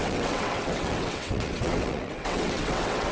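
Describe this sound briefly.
Firecrackers packed inside a burning Ravana effigy going off in a rapid, continuous string of loud bangs and crackles.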